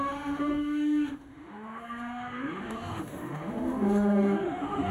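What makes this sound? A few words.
cow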